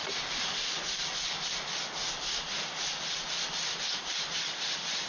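Frying pan of sizzling fish and mushrooms being shaken back and forth off the gas burner, the food sliding and rasping in the pan about four times a second, after two sharp knocks at the very start.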